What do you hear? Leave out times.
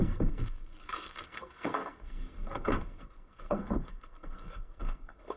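Clear plastic shrink wrap crinkling and tearing as a sealed trading-card box is unwrapped, with irregular rustles and light taps as the box and a foil card pack are handled.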